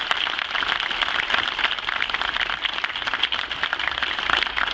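Crowd applauding, a steady spread of many hands clapping.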